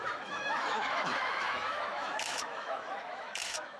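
Laughter with two camera shutter clicks, about a second apart, in the second half.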